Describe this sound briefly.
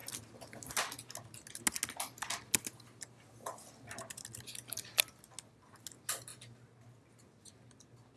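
Typing on a computer keyboard: an irregular patter of key clicks.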